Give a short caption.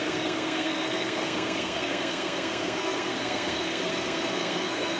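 A 10-inch diamond-blade wet saw running, its blade grinding steadily through a glass wine bottle.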